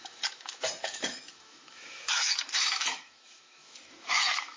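Keys on a key ring clinking against a metal CISA rim cylinder as it is picked up and handled. A few sharp metallic clicks come first, then two longer jangles.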